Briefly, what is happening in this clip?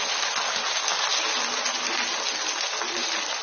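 Tomato dosa batter sizzling on a hot dosa tawa.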